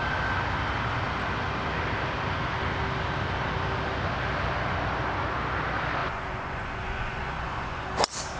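A golf driver striking a teed ball: one sharp crack about seven and a half seconds in, over a steady rushing outdoor background.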